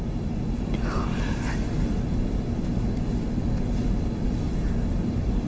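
A steady low rumble that grows slightly louder, with a short soft voice-like sound about a second in.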